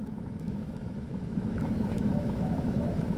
Sound effects > Objects / House appliances
Sopa de frijoles El Salvador
Sound of a pot in a kitchen cooking beans. Captured with a Zoom H5 in Ecoparque El Espino, close to San Salvador, El Salvador.
beans, cooking, el-salvador, field-recording, food, kitchen, san-salvador